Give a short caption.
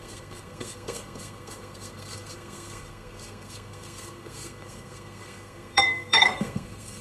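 Metal spoon dabbing and spreading an oil mixture over a thin yufka pastry sheet, with soft tapping and rustling.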